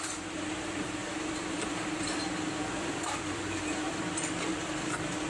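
A few light metallic clinks and clicks of hand tools, pliers and a small blade, working rubber on a bulldozer tire repair, over a steady low hum.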